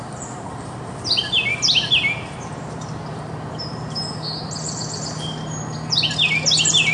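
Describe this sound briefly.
Small songbirds calling around a backyard seed feeder.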